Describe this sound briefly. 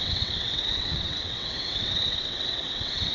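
Dense chorus of frogs calling from a flooded woodland pond, a continuous high-pitched drone that wavers slightly, over low rumbling on the microphone.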